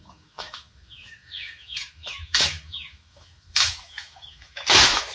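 Scattered bird chirps and small ticks, then one loud, sharp crack about four and a half seconds in.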